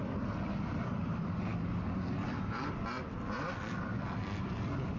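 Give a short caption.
The engines of a pack of old saloon banger-racing cars running together, a steady mixed drone that rises and falls as individual cars rev.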